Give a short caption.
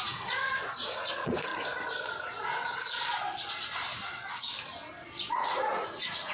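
Birds chirping off and on in short high calls.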